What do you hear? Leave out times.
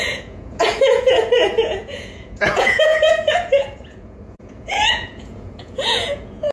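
A person laughing in repeated short bursts.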